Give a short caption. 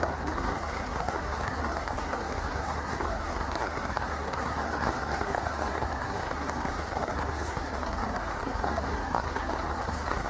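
Steady rain falling on wet ground and scattered boards.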